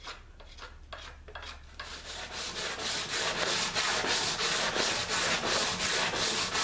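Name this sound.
sandpaper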